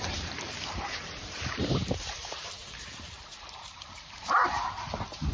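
Wind rumbling on the microphone, with one short dog bark about four and a half seconds in.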